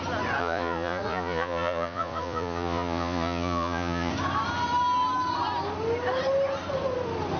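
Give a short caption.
Fairground swing ride in motion: many riders' voices crying out in long rising-and-falling calls and shouts over a steady low machine hum from the ride.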